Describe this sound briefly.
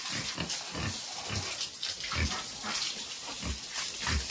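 Domestic pigs grunting in short, repeated grunts, with a stiff broom scrubbing the wet floor of the sty.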